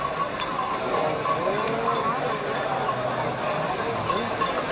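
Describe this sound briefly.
Metallic ringing and clinking from the harness and chains of a mule dragging a stone-loaded sled over sand.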